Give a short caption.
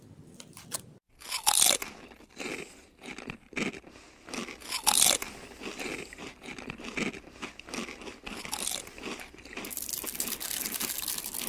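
Crinkling, crackling and tearing of packaging as the foil seal is peeled off a Kinder Joy cup and the plastic cup and spoon are handled.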